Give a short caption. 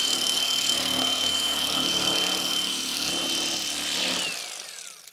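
Electric fillet knife running with a steady high whine as it slices the red meat off a fish fillet.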